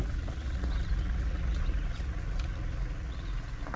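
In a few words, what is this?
car engine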